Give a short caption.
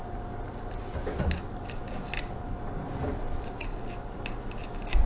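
Small knife working along a raw trout's rib bones, giving irregular sharp little clicks as the blade catches and snips through the ribs.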